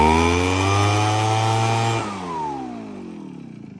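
Two-stroke engine of a backpack leaf blower, about 50 cc, just pull-started: it revs up and runs high and strong, then about two seconds in the throttle drops and the engine winds down, its pitch falling.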